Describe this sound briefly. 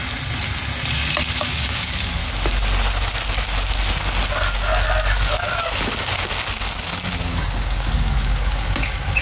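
Eggplant slices frying in hot oil in a pan.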